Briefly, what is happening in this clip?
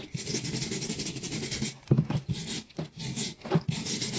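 Toothbrush bristles scrubbing a wet, rusty iron, in runs of quick back-and-forth strokes.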